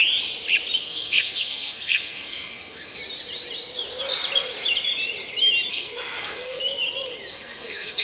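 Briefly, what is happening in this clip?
A chorus of small songbirds singing and chirping together.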